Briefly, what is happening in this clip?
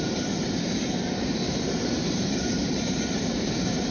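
Freight cars of a BNSF slab train rolling past close by: a steady, loud noise of wheels on rail.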